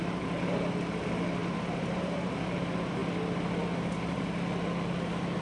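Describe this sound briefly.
An engine running steadily at a constant speed, an even hum that does not rise or fall, with a few faint clicks over it.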